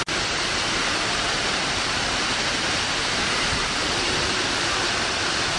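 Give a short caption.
A loud, steady rushing noise.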